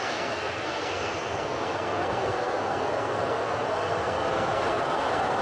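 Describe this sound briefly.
Boeing 737-800's CFM56-7B turbofan engines running as the airliner rolls slowly onto the runway: a steady jet hiss and rumble that swells and eases.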